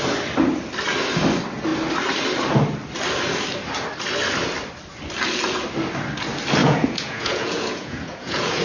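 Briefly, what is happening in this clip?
Milk squirting into a pail as a cow is milked by hand.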